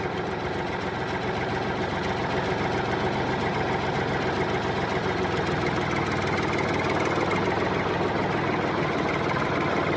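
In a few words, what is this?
engine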